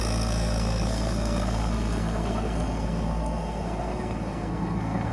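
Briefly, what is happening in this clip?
Kubota U35 mini excavator's diesel engine running steadily, already started.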